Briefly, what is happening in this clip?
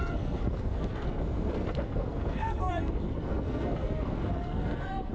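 Steady wind rush on a helmet-mounted camera and the rumble of a downhill mountain bike running fast over a rocky track, with spectators shouting and whooping in several bursts as the bike passes them.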